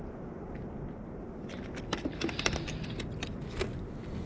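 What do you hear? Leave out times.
Wind buffeting the microphone as a steady low rumble.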